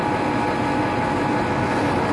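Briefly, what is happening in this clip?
Canon PIXMA G3420 ink tank printer running its ink flush cycle.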